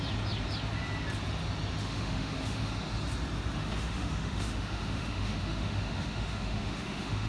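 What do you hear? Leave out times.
Steady low rumble of outdoor background noise, starting abruptly.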